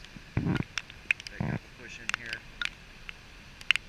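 Raindrops tapping on the camera, many sharp irregular clicks, over the steady hiss of surf on a stony beach. Two low buffets of wind on the microphone come about half a second and one and a half seconds in.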